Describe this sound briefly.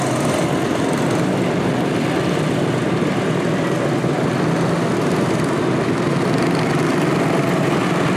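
A pack of quarter midget race cars' small single-cylinder Honda 160 engines running together as the cars lap a short oval, a steady, loud buzz that swells and fades as cars pass.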